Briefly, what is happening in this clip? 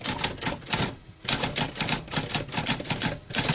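Typewriter keys clacking in a rapid run of keystrokes.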